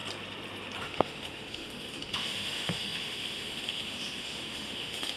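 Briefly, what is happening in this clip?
Hot oil sizzling in a stainless steel wok as balls of seasoned minced beef fry in it.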